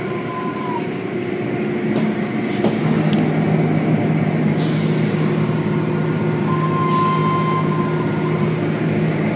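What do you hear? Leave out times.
Automatic tunnel car wash machinery running: a steady mechanical drone of motors, brushes and water.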